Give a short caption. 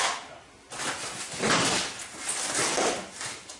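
Packing material being cut and pulled off a new bike frame: irregular sharp clicks of cutting, with short bursts of rustling wrapping.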